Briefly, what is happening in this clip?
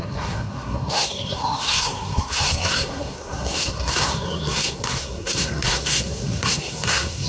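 Hand float scraping over fresh cement plaster on a brick wall in repeated short strokes, a rasping rub with each pass as the render is smoothed.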